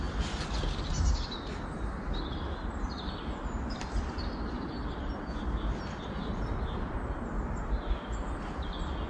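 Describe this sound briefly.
Small birds chirping and singing over a steady low rumble of outdoor noise.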